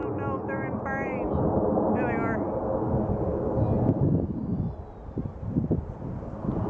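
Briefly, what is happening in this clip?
Jet engine roar from a formation of four military jets flying past overhead. It is a loud, steady rushing noise with a hollow, slowly shifting phasing tone as the jets move across the sky.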